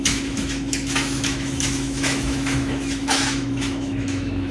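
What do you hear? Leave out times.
Kitchen sink faucet running.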